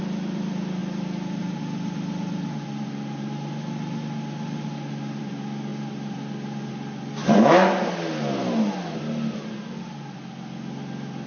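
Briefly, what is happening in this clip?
Nissan 350Z's VQ35HR 3.5-litre V6, breathing through Stillen headers, Motordyne ART pipes and a Motordyne TDX V2 exhaust, starting up with a brief flare of revs.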